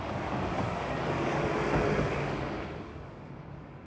University, Windsor, ON, 加拿大 - intersection
recorded beside harverys burger joint sound includes car running and people riding bicycles